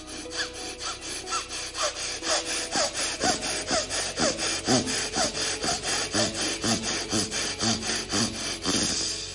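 A man breathing rapidly and forcefully through one nostril, the other held shut with a finger, in alternate-nostril pranayama: short, sharp breaths at about four a second that stop near the end.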